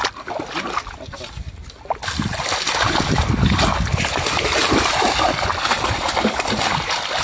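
Hands splashing and churning shallow paddy water, an irregular run of splashes and slaps as fish are grabbed by hand. It starts about two seconds in and keeps on.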